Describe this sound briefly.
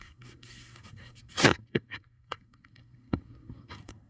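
Scattered scratchy clicks and rustles of handling noise on a handheld camera's microphone.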